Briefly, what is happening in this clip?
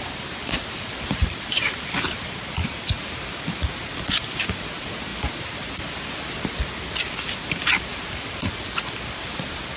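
A tarot deck of card stock being flipped through by hand: faint, irregular clicks and soft swishes as cards are slid off the deck and against each other.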